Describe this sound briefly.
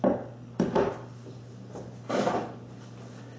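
Kitchen handling sounds: a chef's knife scraping and knocking against a glass bowl as herbs are pushed off the blade.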